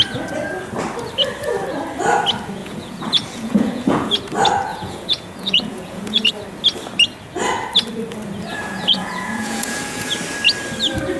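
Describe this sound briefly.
Domestic chicks peeping.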